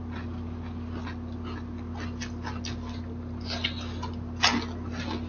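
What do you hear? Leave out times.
Close-miked eating: crisp, crunchy bites into fried food and wet chewing.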